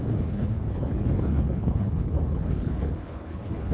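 Wind buffeting the microphone on a moving motor scooter, a steady low rumble mixed with road and engine noise. It eases slightly about three seconds in.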